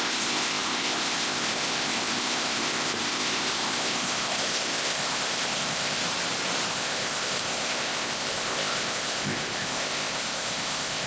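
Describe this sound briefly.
Swollen floodwater rushing in a steady, loud noise as a brown creek churns through its stone-walled channel in white-water rapids.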